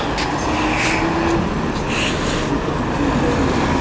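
Steady rumble of KSRTC diesel buses moving about a bus stand, with one bus drawing close by the end.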